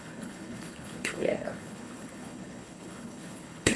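A fork stirring sauced noodles in a ceramic bowl, a quiet, soft stirring sound, then one sharp clink of the fork against the bowl near the end.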